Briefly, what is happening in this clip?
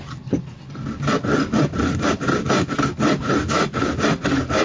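Wooden frame saw cutting wood with rapid back-and-forth strokes.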